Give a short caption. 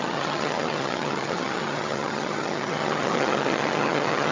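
Breaking ocean surf.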